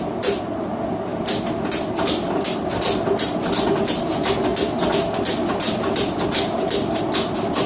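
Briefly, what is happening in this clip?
Ratchet tie-down strap being cranked to tension ATV half-tracks made of studded winter tyres.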